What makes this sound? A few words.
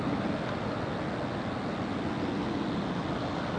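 ship horn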